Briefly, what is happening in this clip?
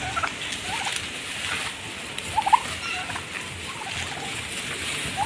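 Domestic turkeys calling.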